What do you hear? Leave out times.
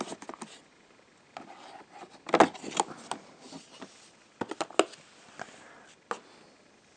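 Hands handling the small cardboard doors and flaps of a cardboard advent calendar box: a run of taps, scrapes and rustles.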